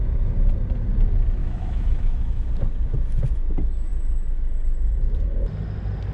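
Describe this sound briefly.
Car road and engine rumble heard from inside the moving car, a steady low drone.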